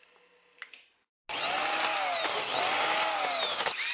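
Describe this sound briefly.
A handheld power tool running in short pulses.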